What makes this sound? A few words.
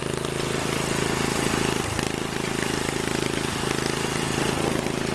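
lawn mower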